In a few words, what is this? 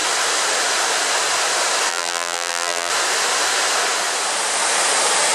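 stream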